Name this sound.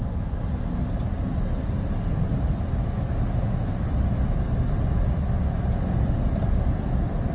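car interior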